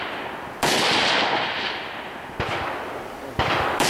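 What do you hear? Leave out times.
Gunshots in slow, aimed fire.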